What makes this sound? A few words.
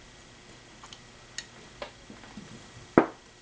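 metal housing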